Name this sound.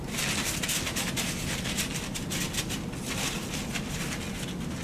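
paper towel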